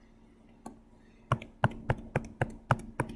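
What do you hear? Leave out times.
Sharp clicks and taps at a computer: a few scattered ones.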